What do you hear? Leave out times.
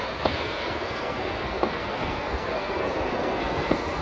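Interurban tram running along its track, its wheels clicking over rail joints.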